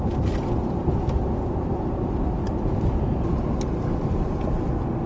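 Steady road and engine noise heard from inside the cab of a pickup truck driving at speed, with a few faint clicks.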